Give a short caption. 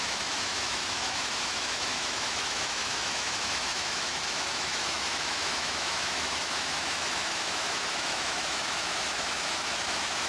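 Steady rush of falling water from fountain jets and a stepped cascade splashing into a pond.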